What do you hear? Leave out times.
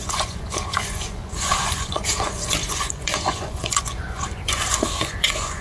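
A bare hand squishing and turning raw chicken drumsticks in a wet spice marinade in a plastic bowl, making irregular wet squelches and small clicks.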